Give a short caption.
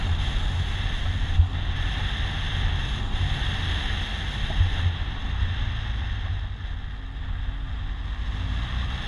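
BMW R1200GS Adventure's boxer-twin engine running as the bike is ridden along a dirt track, with wind rumbling on the microphone.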